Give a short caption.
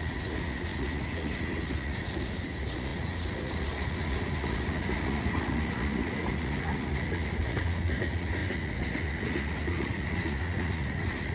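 Freight train cars rolling past close by: a steady, loud rumble and clatter of steel wheels on the rails, with a thin, steady high-pitched wheel squeal running through it.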